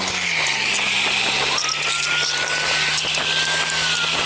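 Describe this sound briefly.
A car engine running under acceleration.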